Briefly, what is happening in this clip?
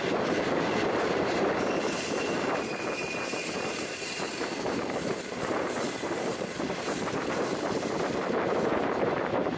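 Passenger train running through a tunnel, heard from an open carriage window: a steady, dense roar of wheels on rail that closes in as the carriage enters the tunnel.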